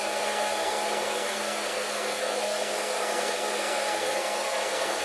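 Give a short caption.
Hair dryer running steadily.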